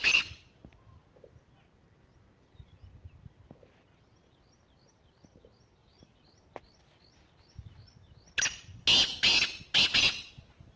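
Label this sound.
black francolin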